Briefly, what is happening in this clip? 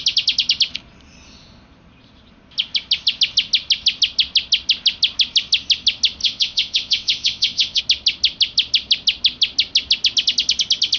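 A small songbird, the one Indonesian bird-keepers call 'klik-klik', calling in long runs of rapid, sharp, high clicking notes.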